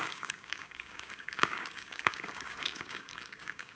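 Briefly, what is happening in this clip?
Two month-old Jack Russell Terrier puppies eating cottage cheese from a plastic bowl. Their mouths make a dense run of small, irregular clicks and smacks.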